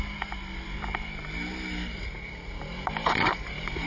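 Side-by-side UTV engine revving up and down in repeated surges as it works through a muddy water crossing. A short, loud burst of noise comes about three seconds in.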